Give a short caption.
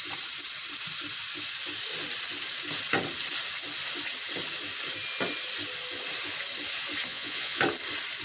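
Minced-meat kabab patty freshly laid in hot oil, sizzling steadily in a nonstick frying pan, with a few sharp pops spread through.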